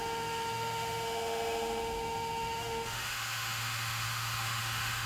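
CNC milling machine cutting a metal part with a Core 6 end mill: a steady machining whine of several held pitches over a low hum and a hiss. The pitched whine stops about two and a half seconds in, leaving the hum and hiss.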